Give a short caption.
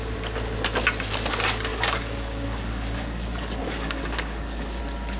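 New Holland mini excavator's diesel engine running steadily while its boom and bucket work in a stream, clearing beaver-dam debris.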